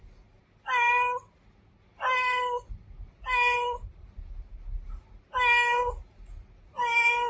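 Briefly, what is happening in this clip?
Female domestic cat meowing over and over.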